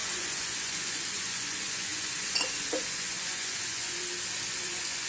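Chopped onion, peppers and grated carrot sizzling steadily in oil in a frying pan, with two light clicks a little past halfway.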